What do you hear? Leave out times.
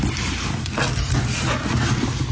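Cardboard boxes and packaging being handled and pulled apart.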